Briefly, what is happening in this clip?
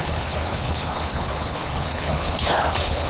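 Insects chirring steadily in a high, rapidly pulsing trill, with a few sharp snaps from the tree branches being climbed.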